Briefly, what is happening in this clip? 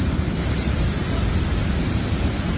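Rushing whitewater: a loud, steady, unbroken noise, deepest in the low range.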